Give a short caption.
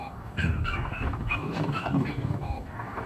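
Small birds chirping in short clusters of quick calls, over a quiet outdoor background with faint low rustles.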